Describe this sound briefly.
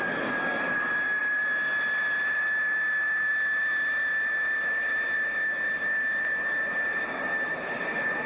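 De Havilland Vampire's turbojet engine running with a steady high whine over a broad rushing noise.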